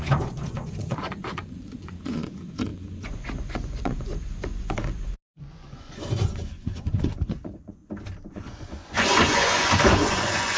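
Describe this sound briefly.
Plastic water-line fittings clicking and rattling as they are handled and tightened by hand.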